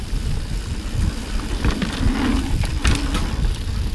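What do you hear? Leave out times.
Mountain bike ridden fast on a dirt trail.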